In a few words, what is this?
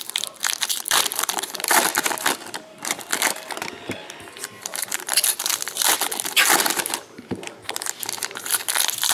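foil wrapper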